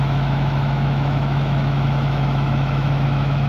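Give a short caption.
Tractor-driven rice thresher running steadily while it threshes, a constant mechanical drone with a strong low hum. The tractor engine and the thresher's drum and blower run together as it blows out rice straw.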